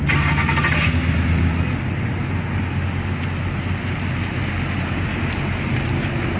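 Steady outdoor background noise with a low hum and wind on the microphone. A short hiss comes about half a second in and lasts under a second.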